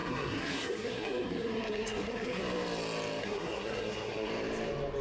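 Performance cars accelerating hard at full throttle down a straight in a rolling-start drag race. The engine note falls sharply as they pass, then steps lower several times as they pull away.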